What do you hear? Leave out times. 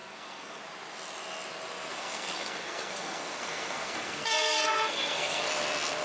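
An Indian Railways ALCO diesel locomotive hauling an express train approaches, its engine and running noise growing steadily louder.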